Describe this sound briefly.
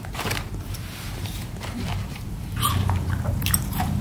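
Thin clear plastic being crinkled and pulled off a takeout coffee cup.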